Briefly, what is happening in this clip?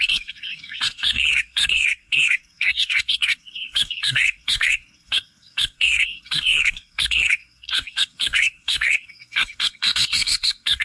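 Sooty-headed bulbuls calling noisily in a dense, rapid stream of chirps.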